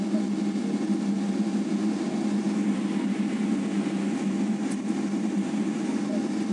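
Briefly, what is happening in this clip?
Steady drone inside an airliner cabin as the plane taxis: engines at low thrust and cabin air, with a constant hum, and faint voices in the background.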